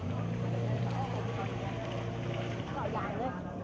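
A steady low hum that starts just after the beginning and stops about three seconds in, under the murmur of people talking.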